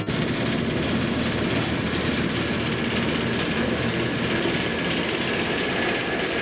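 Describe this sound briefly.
Class 09 diesel shunter's English Electric six-cylinder diesel engine running steadily as the locomotive passes close by at low speed.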